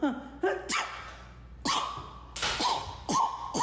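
Beatboxing: sharp mouth-made percussion hits, opening with a falling vocal glide. About halfway through, a held high tone enters with quick pitch blips on top of the beat, made with hands held at the mouth.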